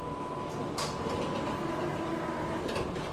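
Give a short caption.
Inside a tram car.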